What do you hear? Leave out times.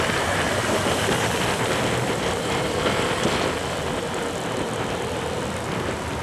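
Steady rush of wind and road noise from riding through city traffic, with the surrounding cars and motorcycles blended into it.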